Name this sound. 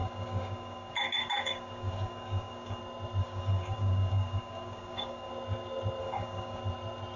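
milling machine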